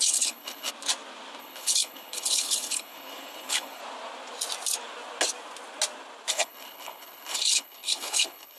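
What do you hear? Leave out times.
Pointing trowel scraping mortar off a hawk and pressing it into cut-out brick joints: short, irregular scrapes and rasps of steel on mortar and brick.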